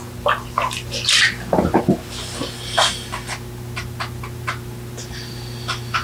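Potter's wheel motor humming steadily while a rib is pressed against the wet clay wall of a tall thrown pot turning on the wheel, giving short wet scrapes, squeaks and clicks, the sharpest a little over a second in.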